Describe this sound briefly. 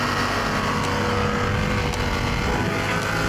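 Aprilia Tuono 1000R's V-twin engine heard onboard while riding, its revs rising and falling repeatedly through the bends.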